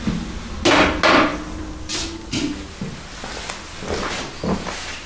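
A steel handpan being handled and set down on a stand. Two louder knocks against the shell about a second in leave a note ringing for over a second, then a few softer bumps follow.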